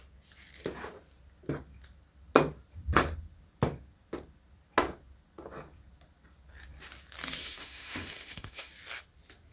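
Irregular sharp clicks and knocks of small objects being handled on a wooden tabletop, with a short rustle about seven seconds in.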